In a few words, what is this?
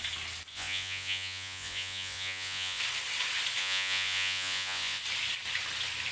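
frying chicken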